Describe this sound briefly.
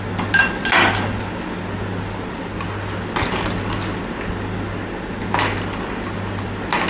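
Metal ice tongs clinking against a ridged glass bowl and ice cubes as ice is picked out.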